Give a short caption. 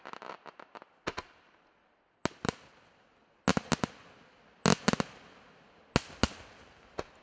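Aerial fireworks display.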